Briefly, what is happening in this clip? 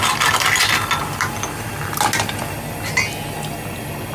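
Clam shells clinking and clattering against a stainless steel pot as they are dropped in. Further bursts of metal-and-shell clinking follow as a metal slotted spoon stirs and scoops the cooked clams out of the pot.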